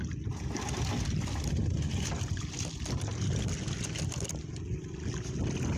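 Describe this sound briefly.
Wind buffeting the microphone, with water slapping against a small wooden outrigger boat, in uneven gusts. A faint steady hum runs underneath, with a few light knocks.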